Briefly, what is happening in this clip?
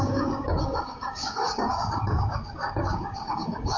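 Chalk scratching and tapping on a blackboard as words are written, in short, irregular strokes.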